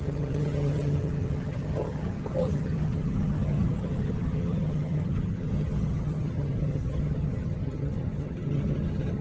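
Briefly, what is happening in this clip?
Interior rumble of a Volvo B12BLE city bus under way.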